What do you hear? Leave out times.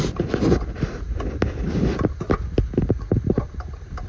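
Irregular scraping, rubbing and knocking as hands and a handheld camera move about a pickup truck's engine bay by the fan and pulleys.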